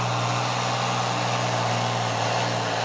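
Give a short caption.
International Harvester farm tractor engine running hard under load, pulling a weight-transfer sled.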